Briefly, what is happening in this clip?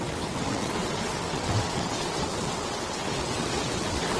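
Small sea waves breaking and washing up a sandy, pebbly shore: a steady hiss of surf that swells and eases slowly.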